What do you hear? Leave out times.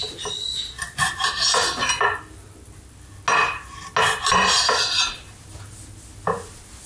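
Kitchen knife dicing a tomato on a hard black plate, the blade clacking against the plate in short runs of strokes with pauses between.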